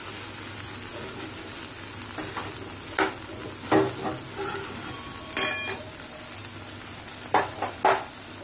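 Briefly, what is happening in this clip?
Metal spatula scraping and tapping against a metal kadai as boiled potato, bitter gourd and tomato are mashed in it, over a steady sizzle.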